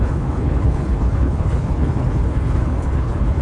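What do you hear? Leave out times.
Steady low road and engine rumble heard inside a car cruising at highway speed.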